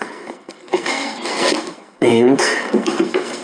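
A Victorinox Swiss Army knife blade slitting open a plastic courier mailer, with soft scraping and rustling of the plastic and tape and a few small clicks. A short vocal sound comes a little over two seconds in.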